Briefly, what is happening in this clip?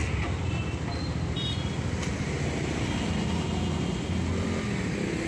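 Steady roadside traffic noise: motor vehicle engines running.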